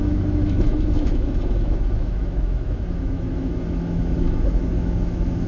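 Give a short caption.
Motorcycle engine running steadily while riding, with wind and road rumble; its note rises and falls gently as it goes through the bends.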